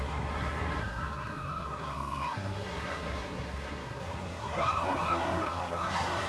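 A siren-like tone: a slow falling wail, then a rapid up-and-down warble from a little past halfway, over a steady low rumble.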